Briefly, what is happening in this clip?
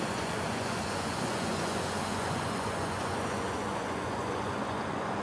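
Motor vehicles on the move, a steady mix of engine and road noise from a motorcycle escort and motorcade.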